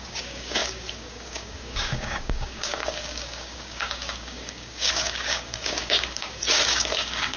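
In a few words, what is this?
slime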